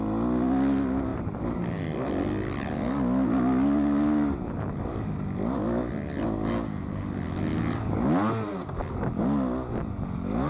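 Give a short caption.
Motocross bike engine heard from on the bike, revving up and dropping back again and again as the rider accelerates, shifts and slows for the corners.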